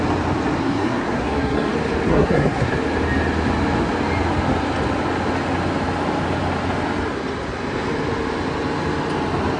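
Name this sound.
diesel engine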